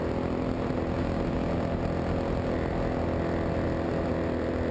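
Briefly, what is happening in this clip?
Petrol engine of an RC Piper L-4 Grasshopper model plane running close to the onboard camera.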